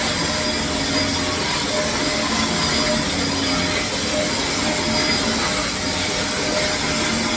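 Shark upright vacuum cleaner running steadily while being pushed over carpet: an even motor noise with a faint steady whine in it.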